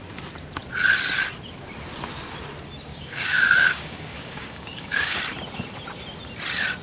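Fishing reel being wound in four short bursts of reeling, bringing in line on a hooked grass carp played at the surface.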